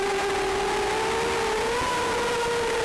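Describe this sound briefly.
FPV drone's electric motors and propellers whining steadily, a few close pitches drifting up and down with the throttle.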